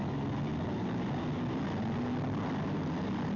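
Engines of several demolition derby mini-vans, trucks and SUVs running and revving at once, loud and steady, their pitches wandering up and down.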